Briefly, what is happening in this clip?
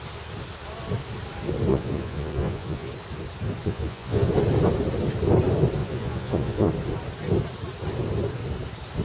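Wind buffeting the camera's microphone: a low rumble that comes in uneven gusts.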